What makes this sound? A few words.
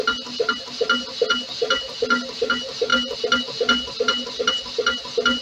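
Stirling engine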